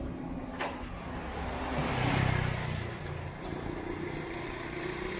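A car passing close by on a wet street: engine and tyre hiss swell to a peak about two and a half seconds in and then fade. A low steady hum carries on afterwards.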